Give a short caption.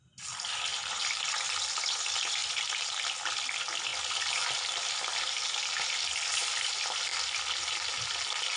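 Fish pieces frying in hot mustard oil in a kadai.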